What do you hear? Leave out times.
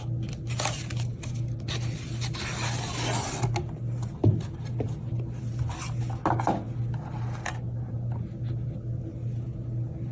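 Cardboard packaging being handled: a kraft paper box rubbing and scraping as it is opened, with a longer sliding scrape as the glasses case comes out. Several sharp taps and clicks.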